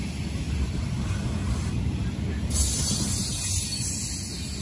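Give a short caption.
Freight train of open-top coal cars rolling past close by: a steady low rumble of steel wheels on the rails.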